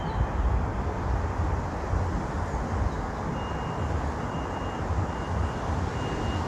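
Street ambience with a heavy low rumble, and from about halfway in a vehicle's reversing alarm beeping steadily, a single high beep a little more than once a second.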